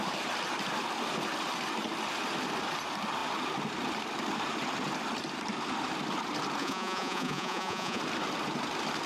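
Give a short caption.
Miniature railway train running steadily along the track, heard from on board: a continuous rattle of the wheels and carriages on the rails, with small frequent clicks.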